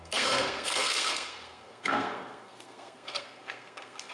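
Workshop handling noise: metal scraping and clattering for about a second, then a single sharp knock about two seconds in, followed by a few faint clicks.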